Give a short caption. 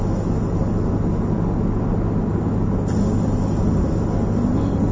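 Cabin noise of a 2004 BMW E60 530i, its 3.0-litre straight-six petrol engine cruising at steady speed: a constant low engine drone under even tyre and wind noise.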